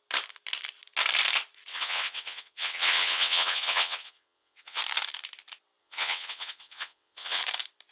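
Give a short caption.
Hardened glossy coating cracking and crinkling as hands squeeze and peel it off soft clay: a quick run of crisp crunching bursts with short silent gaps between them.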